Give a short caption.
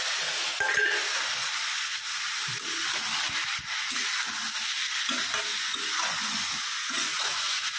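Chopped tomatoes hitting hot oil in a kadhai of drumstick and potato curry, setting off a steady sizzle that starts suddenly.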